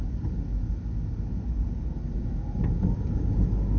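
Steady low rumble of a car driving along a paved road: engine and tyre noise.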